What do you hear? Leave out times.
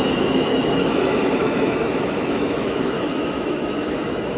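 R160 subway train pulling out of an underground station.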